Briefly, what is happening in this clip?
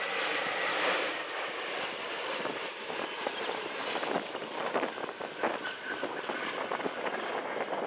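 Airbus A321 jet landing: a steady engine whine and rush as it comes over on final and touches down.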